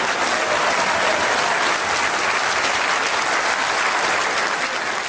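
Audience applauding: a standing ovation of dense, steady clapping that eases slightly near the end.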